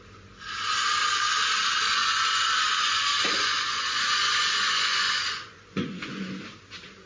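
Small solar-powered toy motor and its plastic gears whirring steadily for about five seconds under the lamp's light, then stopping, followed by a brief low knock.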